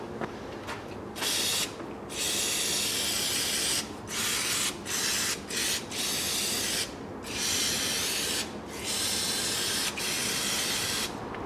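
Aerosol can of carburetor cleaner spraying in about nine hissing bursts, some over a second long with short pauses between, washing gear oil off the gearbox.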